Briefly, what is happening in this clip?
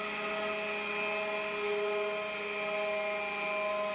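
Tubular centrifuge spinning at speed: a steady high-pitched mechanical whine made of several steady tones over a hiss.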